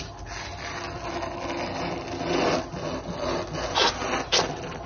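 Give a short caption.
Hand work on foam padding for concrete pool stairs: intermittent rubbing and scraping.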